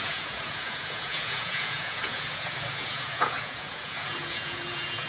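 Ground mustard, green chilli and garlic paste frying in hot oil in a kadhai, a steady sizzle as it is stirred with a metal spatula. Two light clicks of the spatula on the pan about a second apart.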